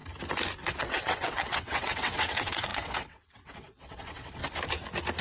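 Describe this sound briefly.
A peach-faced lovebird biting and tearing a brown paper bag with its beak.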